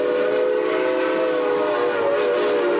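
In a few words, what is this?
train horn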